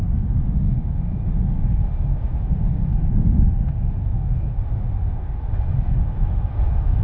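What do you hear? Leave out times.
Fairchild Dornier 328JET's Pratt & Whitney PW306B turbofans whining steadily as it taxis, under a loud low rumble with wind noise on the microphone.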